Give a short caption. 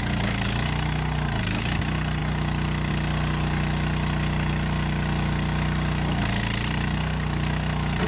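Small engine of a mini stand-on tracked skid steer running steadily while the machine is driven and maneuvered, with a few short clatters along the way.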